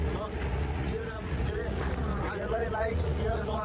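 A large bus engine running close by, a steady low rumble, with people's voices calling over it.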